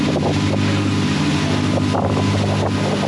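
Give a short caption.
A 31 Bertram sportfishing boat's inboard engines running at cruising speed with a steady drone, under the hiss of spray and wake and wind buffeting the microphone.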